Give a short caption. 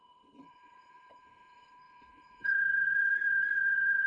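Steady 1 kHz test tone from an audio oscillator modulating the CB transmitter while its FM deviation trimmer is set, with faint clicks of adjustment and handling.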